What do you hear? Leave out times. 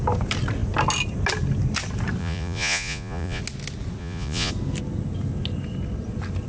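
Dry branches and sticks knocking and cracking as firewood is handled and piled.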